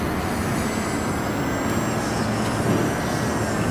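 Small electric RC airplane's motor and propeller whining faintly as it flies past, a thin tone that wavers slightly in pitch from about halfway through, over a steady low rumble.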